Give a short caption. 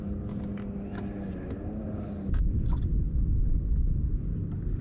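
Boat's electric trolling motor humming at a steady pitch.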